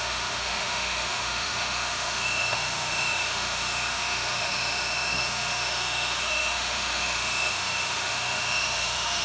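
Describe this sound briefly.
A portable generator's engine runs steadily throughout.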